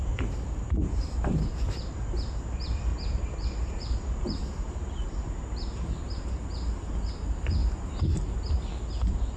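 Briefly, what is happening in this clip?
Mangrove ambience: insects keep up a steady high drone.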